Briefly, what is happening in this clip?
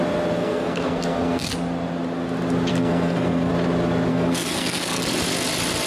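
Clicks and scraping from hand-tool work over a steady, pitched machine hum.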